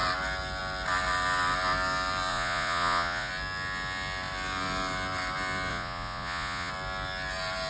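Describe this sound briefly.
A small electric motor buzzing steadily, an even drone with many overtones.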